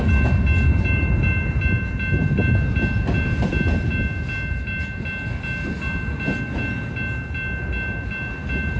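A double-stack intermodal freight train rolling past: a steady low rumble with scattered clanks from the wheels and cars. Steady high-pitched ringing tones run over it. It is loudest about half a second in and eases a little after the middle.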